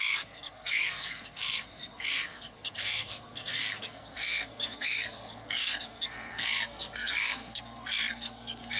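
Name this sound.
gull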